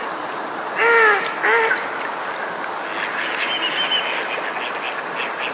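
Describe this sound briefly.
Small waves washing over a pebble shore, a steady hiss, with scattered short calls from sea birds.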